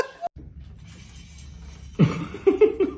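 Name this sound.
laughter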